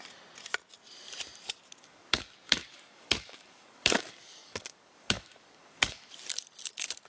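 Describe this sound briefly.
A fixed-blade knife struck down into thin split sticks resting on a log to split them into kindling.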